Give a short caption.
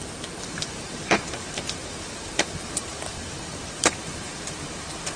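Meltwater drops falling from a leaking log roof: scattered sharp ticks of drops landing.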